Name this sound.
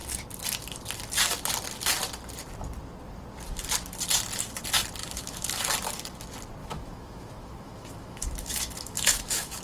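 card pack wrapper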